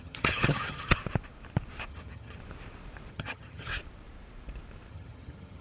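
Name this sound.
camera handling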